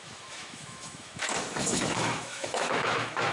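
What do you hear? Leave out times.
A skateboard slam on a plywood mini ramp.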